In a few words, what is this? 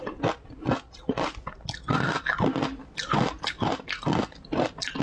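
ice chewing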